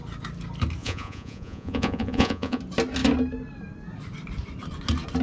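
Kitchen knife cutting a barracuda into steaks on a cutting board: irregular scraping, sawing strokes and knocks of the blade on the board, busiest from about one and a half to three seconds in.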